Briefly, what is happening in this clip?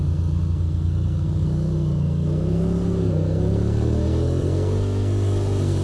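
Ducati Monster's V-twin engine running under way in the rain, its pitch rising and falling with the throttle.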